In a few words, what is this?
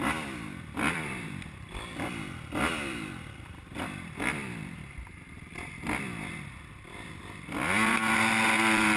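dirt bike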